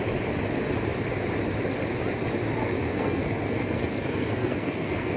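Steady rush of a shallow rocky river, water running over stones and a small cascade.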